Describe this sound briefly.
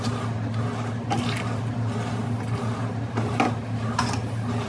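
Irregular clinks and knocks of a ladle in a pot, a plastic canning funnel and glass canning jars as hot salsa is ladled into jars and the jars are set into a water bath canner, over a steady low hum.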